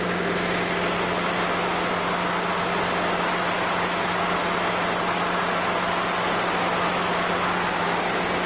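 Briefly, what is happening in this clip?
Komatsu PC400 high-reach demolition excavator's diesel engine running steadily under load with a constant hum. Intermittent crunching and grinding comes from the hydraulic jaw attachment breaking up reinforced concrete.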